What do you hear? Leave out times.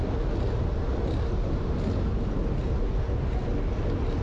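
Wind rushing over the camera microphone with rolling tyre noise from a gravel bike in motion, a steady loud rumble. A faint regular ticking runs through it.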